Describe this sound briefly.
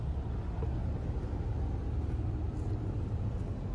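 Steady low hum and rumble of Mitsubishi Electric VRF outdoor condensing units running, growing slightly louder.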